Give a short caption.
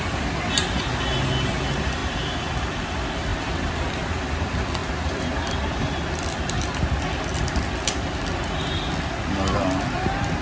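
Steady low background rumble and hiss, with scattered light clicks and taps from a thick high-minus plastic lens and a clear plastic full-rim frame being handled and pressed together.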